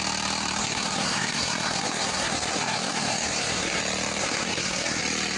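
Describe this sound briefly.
A few sharp knocks on rusty metal.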